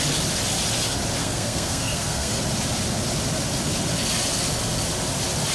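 Fire hose jet spraying hard onto a flooded shop floor, a steady loud rush of water, with an engine, likely the fire engine's pump, running underneath.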